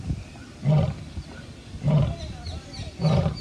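Lion roaring in a series of deep grunting calls, four of them about a second apart.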